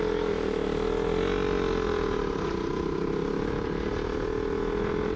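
Motorcycle engine running at steady revs while riding, its pitch wavering only slightly, over the rush of wind on the microphone.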